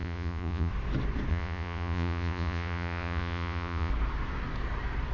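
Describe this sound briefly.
Steady outdoor background rumble of traffic.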